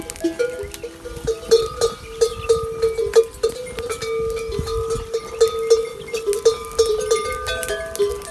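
Metal bells on a herd of camels clanking irregularly, several ringing tones at different pitches overlapping.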